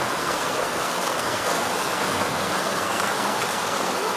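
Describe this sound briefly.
Steady rushing outdoor noise with no clear single source.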